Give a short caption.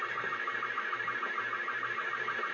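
Slow-scan TV (SSTV) picture signal from the SEEDS (CO-66) cubesat, received on 437.485 MHz FM: a warbling audio tone that changes pitch constantly as it carries the image, cut by a fast, even beat of line-sync pulses, over receiver hiss.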